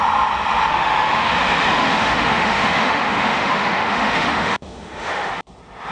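A locomotive-hauled regional passenger train passing close by at speed: a loud, steady rush of wheels on rail. The sound breaks off abruptly about four seconds in and again a second later, leaving a quieter background.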